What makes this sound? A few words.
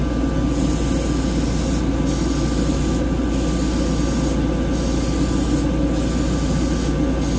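airbrush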